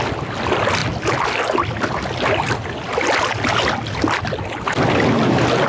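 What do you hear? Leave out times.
Choppy water lapping and splashing irregularly against a kayak's plastic hull, with wind buffeting the microphone.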